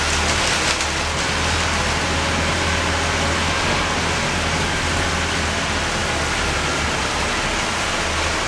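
Inside a moving Scania K230UB bus: the Scania DC9 five-cylinder diesel engine runs with a steady low drone under tyre and road noise and rain on the windows.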